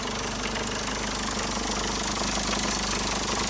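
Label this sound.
diesel engine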